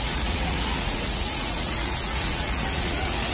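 Steady hum and hiss of a garment factory floor, with industrial sewing machines and other machinery running.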